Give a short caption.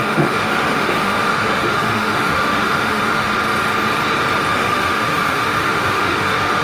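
A mine water pump set running steadily close by: a constant mechanical drone with a high whine over it and no change in level.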